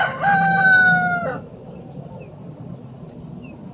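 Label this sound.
rooster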